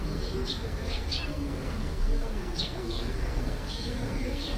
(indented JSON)
{
  "title": "Haaksbergen, Nederland - In the backyard 1",
  "date": "2012-05-26 16:06:00",
  "description": "Birds, wind and neighbours chatting in the backyard of my parents house.\nZoom H2 recorder with SP-TFB-2 binaural microphones.",
  "latitude": "52.16",
  "longitude": "6.73",
  "altitude": "24",
  "timezone": "Europe/Amsterdam"
}